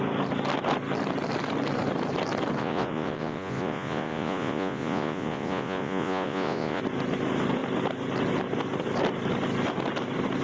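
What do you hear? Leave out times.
Kawasaki Vulcan 800's V-twin running steadily at cruise through Vance & Hines Straight Shots exhaust with the baffle plug removed, with wind buffeting the microphone.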